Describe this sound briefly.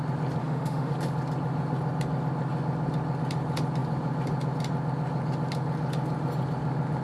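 A fishing boat's engine running steadily at an even pitch, with a few light clinks and rattles over it.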